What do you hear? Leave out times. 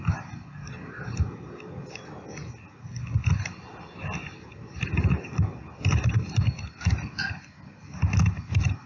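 Computer keyboard typing.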